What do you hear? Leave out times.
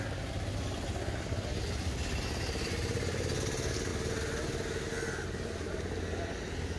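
A motor vehicle engine running steadily.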